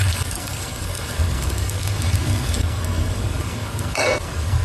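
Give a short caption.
Cooking at a gas hob: pots and utensils knocking sharply now and then over a steady low hum.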